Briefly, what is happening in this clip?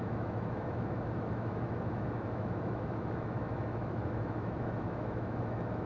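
Steady drone of a Robin CDI light aircraft's diesel engine and propeller in cruise, heard inside the cockpit: a deep, even hum under a broad rushing noise that holds constant throughout.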